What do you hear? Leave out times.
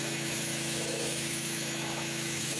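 A pressure washer's motor hums steadily.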